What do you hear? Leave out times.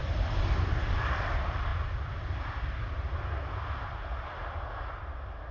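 Airbus A380's four Engine Alliance GP7200 turbofans at takeoff power during the takeoff roll.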